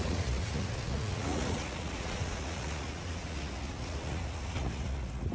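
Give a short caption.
Water rushing and splashing against the body of an off-road 4x4 as it fords a river, a steady wash with the engine's low hum underneath.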